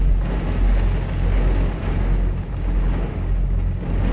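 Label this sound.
rain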